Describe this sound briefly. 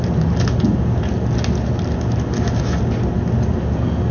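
Trading cards being handled, with a scatter of light clicks and rustles over a steady low hum.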